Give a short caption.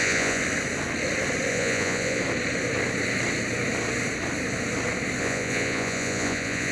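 Fire hose nozzle flowing water onto a burnt-out vehicle.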